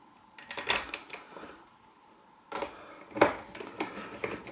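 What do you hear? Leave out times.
Hands handling the plastic casing and parts of an opened electric shower unit on a hard worktop: irregular clicks, taps and light rattles of plastic and small metal parts.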